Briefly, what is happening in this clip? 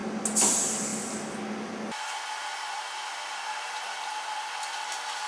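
Humanoid robot ARMAR-III working at an open dishwasher.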